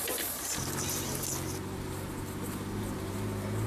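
Steady low drone of a moving vehicle heard from inside it, with a few short clicks near the start.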